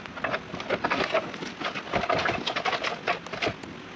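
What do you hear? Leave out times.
Aluminium stepladder being shifted and set against a wall, clattering and scraping in two spells.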